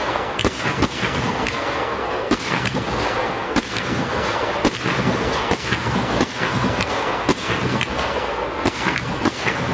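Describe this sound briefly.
Professional fireworks display: a rapid, irregular run of bangs from aerial shells and other devices firing and bursting, over a steady hiss.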